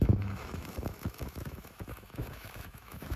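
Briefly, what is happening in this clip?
Stick-welding arc at 100 A from a homemade welding inverter.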